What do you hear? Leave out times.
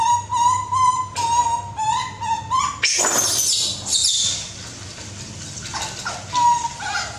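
Baby macaques calling: a long, wavering, thin cooing whine with short high chirps and squeaks, over small clicks and knocks of plates and utensils.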